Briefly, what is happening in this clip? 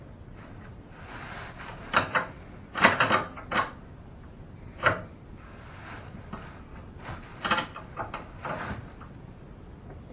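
Irregular clicks, knocks and rattles of bolts, nuts and metal parts being handled while a portable generator's steel frame is assembled by hand.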